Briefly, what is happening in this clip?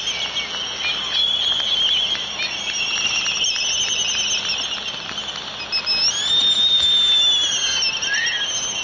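Seabird colony calling: a continuous chorus of high, wavering squealing calls.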